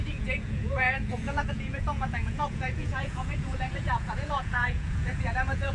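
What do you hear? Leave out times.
A man rapping a battle verse in Thai without a break, with no backing beat apparent, over a steady low rumble.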